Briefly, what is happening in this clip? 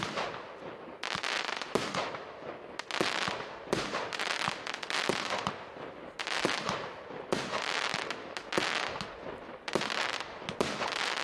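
A 200-shot, 1-inch fireworks cake (Piroff 'Ivanhoe') firing continuously.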